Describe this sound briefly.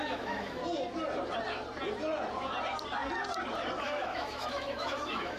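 Several people chattering over one another, with a steady low hum underneath.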